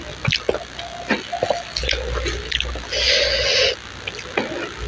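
Close-miked chewing of a mouthful of rice and curry, with sharp wet mouth smacks every second or so and soft squelching stretches in between.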